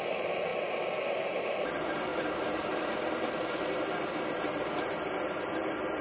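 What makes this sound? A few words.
pouring water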